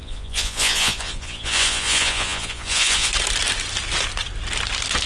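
Dry leaves and dead palm fronds crackling and rustling as they are gathered by hand from the forest floor, in irregular bursts of sharp crackles.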